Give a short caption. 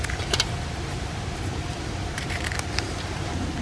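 Small knife cutting a raw potato by hand, giving a few short sharp clicks and taps as the blade goes through and chunks drop into a steel pot. A steady low rumble sits underneath.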